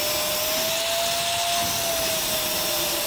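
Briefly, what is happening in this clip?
An angle grinder's cutting disc cutting saw-tooth notches into a steel knife blank, its motor pitch wavering slightly under load.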